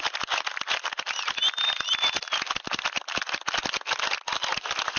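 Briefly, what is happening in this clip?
A large outdoor concert crowd applauding.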